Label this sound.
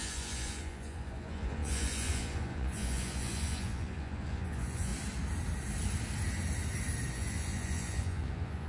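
freight train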